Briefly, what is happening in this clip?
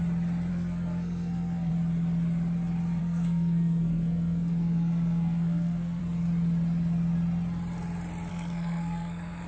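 A motor running steadily with a constant low drone, unchanged in pitch and level throughout.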